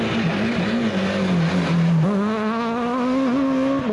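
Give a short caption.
Renault Clio rally car's engine driven hard on a stage. The revs sag as it slows for a bend.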